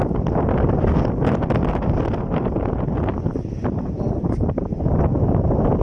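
Wind buffeting the microphone: a steady low rumble that eases a little in the middle and picks up again near the end.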